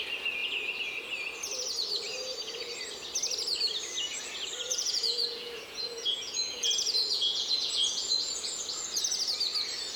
Prospect, Box, Corsham, UK - Dawn Chorus
Binaural recording of dawn chorus on a windless sunny morning. Using Zoom H5 recorder with Luhd PM-01 Binaural in-ear microphones.
April 2017